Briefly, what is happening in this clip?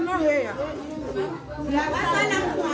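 Several women talking at once, their voices overlapping in loud, continuous chatter.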